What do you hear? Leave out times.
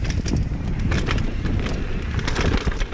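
Wind buffeting the camera microphone over the crunch of a 2012 Intense M9 downhill mountain bike's tyres on dirt and rock during a fast descent, with the bike rattling and knocking over rough ground.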